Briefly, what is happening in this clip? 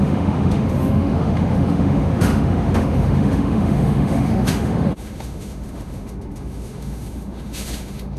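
Steady hum of a refrigerated dairy display case with scattered light clicks.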